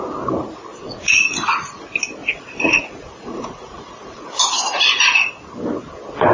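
Metal teaspoon clinking against a small glass tumbler, two sharp ringing clinks with a few lighter taps between, then a duller knock near the end as the glass is set down on a table.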